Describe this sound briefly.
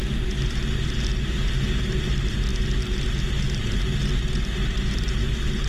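Volksplane VP-2 light airplane's engine and propeller running steadily, heard from inside the cockpit.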